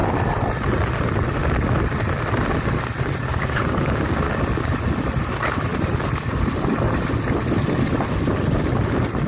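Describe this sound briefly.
Wind rushing over the microphone of a moving motorbike, over the low rumble of its engine and tyres.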